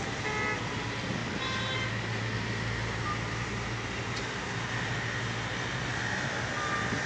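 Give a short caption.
Steady road traffic noise from a congested city highway, with vehicle horns tooting now and then.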